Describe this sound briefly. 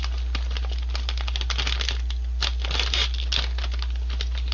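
A plastic Cheetos snack bag being torn open and handled: irregular crinkling and tearing throughout, over a steady low hum.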